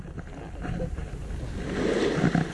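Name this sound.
water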